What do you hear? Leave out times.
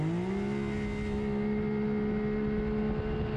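Can-Am Maverick X3's big-turbo three-cylinder engine at full throttle on a 0–60 launch, heard from inside the cab.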